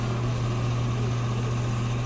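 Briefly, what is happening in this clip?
Heavy vehicle engine running steadily with a low, even hum, under a haze of outdoor noise.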